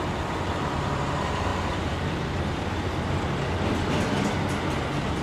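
Road vehicles driving slowly past in a line: a steady low engine drone and tyre and road noise as an ambulance goes by and a heavy dump truck approaches.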